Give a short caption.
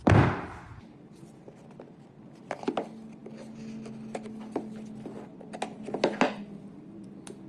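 Cardboard product box and packaging being handled on a wooden table: scattered thumps, knocks and scrapes with rustling between them.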